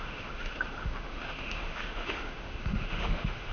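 Water lapping and sloshing against a half-submerged action camera at the sea surface, with small splashes and a few soft thumps near the end.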